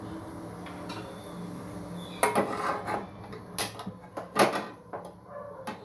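A large metal cooking pot being shifted by hand on a stovetop: a string of sharp clanks and knocks starting about two seconds in, over a low steady hum.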